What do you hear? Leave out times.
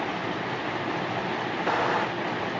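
A steady, even rushing background noise.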